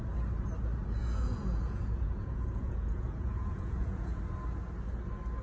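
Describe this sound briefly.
Road and traffic noise heard from inside a car cabin: a steady low rumble as the car creeps along in dense city traffic.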